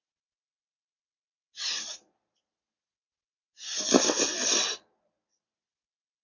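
A person slurping Pad Thai rice noodles: one loud slurp lasting about a second, starting about four seconds in, after a shorter breathy puff about two seconds in.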